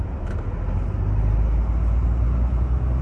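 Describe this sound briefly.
Double-decker bus engine and drivetrain running under way, heard from the upper deck.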